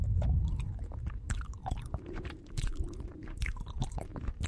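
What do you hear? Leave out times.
Chewing gum close to the microphone: a dense, irregular run of wet smacks and clicks.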